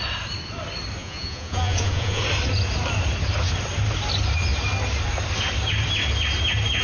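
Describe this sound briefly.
Outdoor ambience of birdsong over a steady low rumble.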